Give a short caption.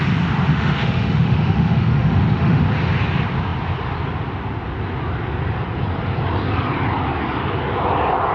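Boeing 737-200's Pratt & Whitney JT8D jet engines at takeoff thrust during the takeoff roll and climb-out.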